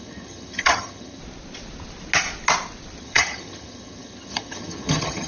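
Sharp clicks of hard plastic parts being handled, four in all, the middle two close together, then a brief soft rustle near the end.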